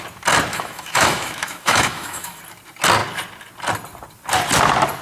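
Metal door locks and bolts being unlocked and slid back one after another: a series of about eight sharp metallic scrapes and clacks, irregularly spaced, each dying away quickly.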